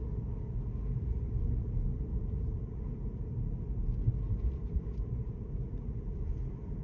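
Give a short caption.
Steady low rumble of a car driving, engine and tyres on the road heard from inside the cabin.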